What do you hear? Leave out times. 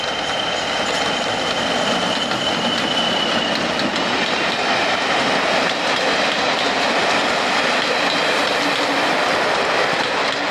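A diesel-hauled passenger train passing close by. An English Electric locomotive leads, and a rake of coaches follows, their wheels clattering over the rail joints.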